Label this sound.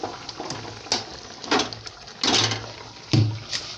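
spatula and pan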